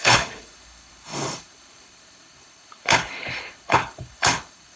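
A clear acrylic stamp block knocking against a plastic ink pad as the stamp is inked. There is one sharp plastic click about a quarter second in, a soft rustle, then four quick taps a little after three seconds.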